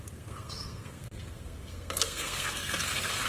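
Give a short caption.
Kitchen prep sounds: water splashing and dripping as cauliflower florets are rinsed and handled in a plastic basket.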